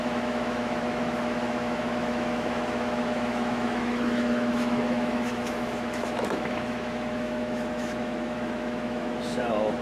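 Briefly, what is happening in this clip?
Steady machine hum at a constant pitch, like a running fan or small electric motor.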